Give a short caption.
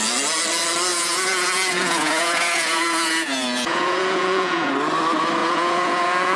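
Yamaha Banshee twin-cylinder two-stroke engine in a riding mower, revving up and holding high revs under load.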